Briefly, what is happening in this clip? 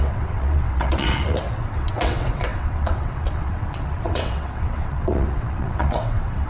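Small wrench tightening a lock nut onto the threaded end of a foosball player rod against the wooden side panel.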